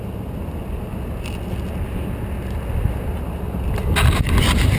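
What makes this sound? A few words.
wind noise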